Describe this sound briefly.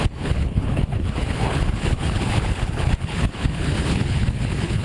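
Sodi RT8 rental kart's single-cylinder four-stroke engine heard from the driver's seat at racing speed, its pitch rising and falling as the kart accelerates along the straights and lifts for the corners, under a steady rush of wind noise.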